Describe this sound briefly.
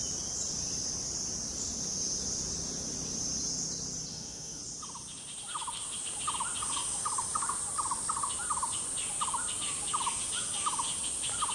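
Forest insects droning in a steady high-pitched chorus.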